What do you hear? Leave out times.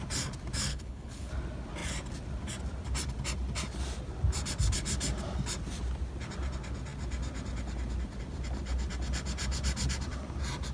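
Felt-tip marker scratching on paper as a drawing is coloured in, faint.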